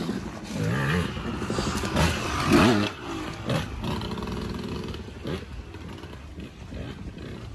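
Off-road motorcycle engine running and revving, its pitch rising and falling, with the loudest surge about two and a half seconds in, then settling lower and fading toward the end.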